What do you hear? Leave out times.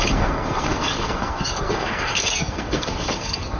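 Iron shackle chains clinking and rattling over and over as people walk in them, with footsteps over dry leaves and a horse walking.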